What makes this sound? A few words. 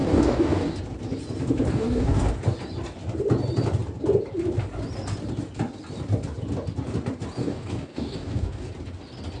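pigeon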